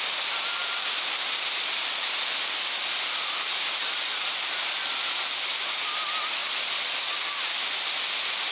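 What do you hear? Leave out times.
Steady, even rush of falling water from a thin waterfall running down a rock face.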